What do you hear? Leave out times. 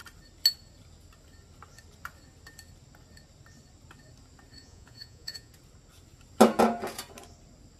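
Dishes and utensils being handled: scattered clinks and knocks.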